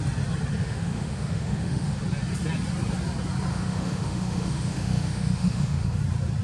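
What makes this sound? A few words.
background noise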